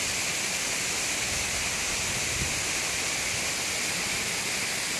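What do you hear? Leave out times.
Small waterfall cascading down a rock face.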